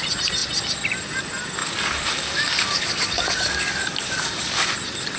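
Cooking oil sizzling gently in a frying pan on a portable gas stove as battered bamboo shoots fry, with light, irregular crackles. A few short chirps sound in the background.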